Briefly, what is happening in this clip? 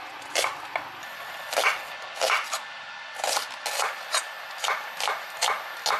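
Chef's knife slicing garlic, onion, bell pepper and sausages on a wooden cutting board.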